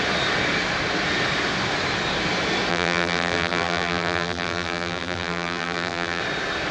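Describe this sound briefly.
Boeing 777-200ER's twin Rolls-Royce Trent 800 turbofans at low taxi thrust: a steady jet engine rumble with a faint high whine, heard from a distance.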